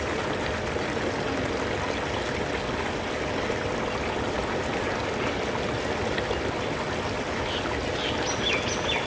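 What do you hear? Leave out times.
Water running steadily from a small inflow channel into a pond, an even rushing trickle.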